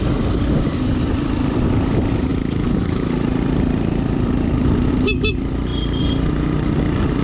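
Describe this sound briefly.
Motorcycle engine running steadily as the bike is ridden along a rough dirt track, heard from on board the bike.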